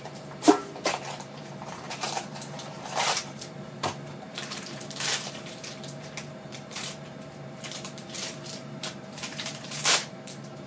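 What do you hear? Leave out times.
A small cardboard blind box being handled and opened by hand: scattered rustles, taps and clicks.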